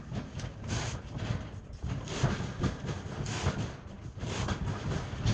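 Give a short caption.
Large cardboard box being handled and opened.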